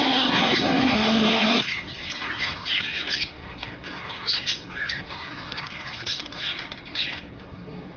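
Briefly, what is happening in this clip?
A flock of caged budgerigars chattering, with many short, sharp chirps and squawks.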